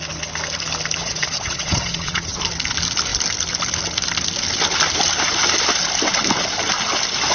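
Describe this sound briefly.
Small garden fountain jet falling steadily into a shallow pond while a bullmastiff wades and splashes through the water.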